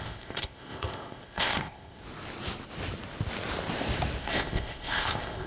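Bolt of a bolt-action precision rifle being run forward and locked shut, a quick cluster of sharp metallic clacks about a second in. A few softer handling clicks and rustles follow.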